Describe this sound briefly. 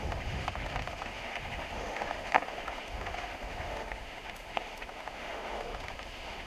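Mountain bike tyres rolling over a gravel and dirt trail, a steady crackling crunch.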